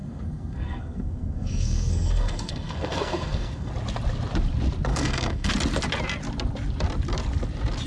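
A hooked bass being fought to the side of a boat and landed by hand: splashing and knocks that come thick and sharp from about halfway through, over a steady rumble of wind on the microphone.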